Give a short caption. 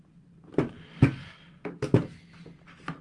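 Cardboard eyepiece box being opened and handled.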